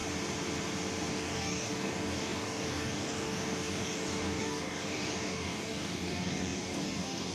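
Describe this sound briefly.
Cessna 172D's six-cylinder Continental O-300 engine and propeller droning steadily in flight, heard inside the cabin: a loud, even hum of several steady tones over rushing air noise.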